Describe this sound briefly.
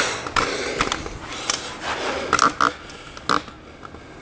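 Clicks, knocks and scraping of a phone camera on a tripod being handled and set down on the floor.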